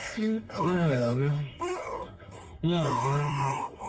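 A three-to-four-month-old baby cooing in long, drawn-out, pitch-bending vocal sounds. A lower adult voice answers her with short hums.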